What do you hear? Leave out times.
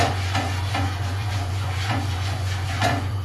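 Silicone pastry brush oiling a hot frying pan.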